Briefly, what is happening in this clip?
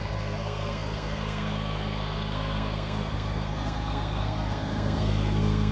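Skyjack SJ6832RT dual-fuel scissor lift's engine running steadily at a constant speed, with a steady low hum.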